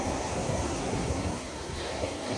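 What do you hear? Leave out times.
Sea surf on a pebble beach.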